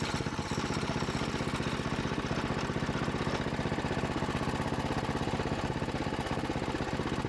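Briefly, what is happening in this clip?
Kohler K181 single-cylinder engine running steadily, its firing pulses quick and even, with emery cloth held against its spinning drive pulley to clean the grooves.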